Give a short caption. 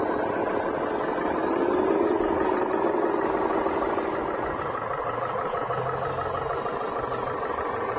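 Radio-controlled model trucks crawling through mud, their motors and gearboxes giving a steady whine that shifts a little in pitch.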